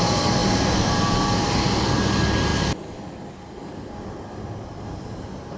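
Steady whine and rumble of a jet aircraft on the apron, several steady tones over a dense noise. It cuts off suddenly about three seconds in, leaving a much quieter steady outdoor background.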